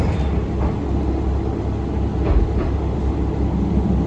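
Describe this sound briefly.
Diesel railcar running, heard from inside the car: a steady low engine hum over rail noise.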